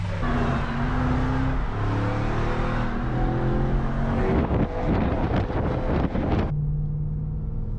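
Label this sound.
truck engine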